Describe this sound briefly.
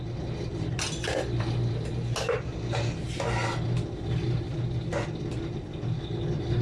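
A slotted spoon knocking and scraping against an aluminium pot of cooked rice.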